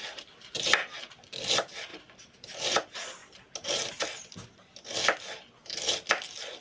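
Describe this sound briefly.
Kitchen knife shredding a red cabbage on a wooden cutting board.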